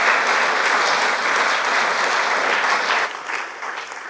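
Audience applauding, dense clapping that thins out about three seconds in and fades away near the end.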